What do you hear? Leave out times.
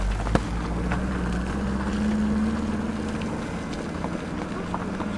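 Mercedes-Benz saloon car's engine running at low revs as the car drives slowly away along a dirt track, a steady hum that wavers slightly in pitch and fades gradually.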